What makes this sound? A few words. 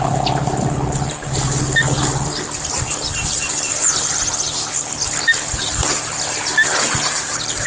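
bird ambience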